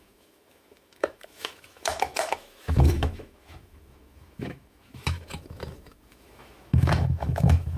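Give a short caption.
Scattered clicks, clinks and knocks of hand tools and metal parts being handled as a Milwaukee K500 ST rotary hammer is bolted back together.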